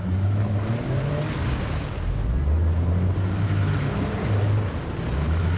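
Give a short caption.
Built off-road 4x4's engine revving and changing pitch under load, over a steady loud rushing noise.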